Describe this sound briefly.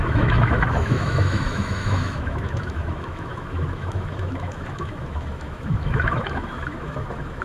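Scuba diver breathing through a regulator, heard underwater: three rounds of exhaled bubbles rumbling and gurgling, each ending with a short hiss of the next breath.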